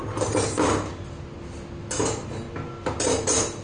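Kitchen utensils and cookware clattering: a spoon and pots knocking and clinking in a handful of sharp strikes, the loudest just under a second in and a quick cluster near the end.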